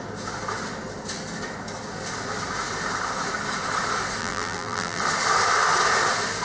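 Metal roll cages rattling and clanking as they are wheeled across the service yard, building to a loud rattle about five seconds in and then fading.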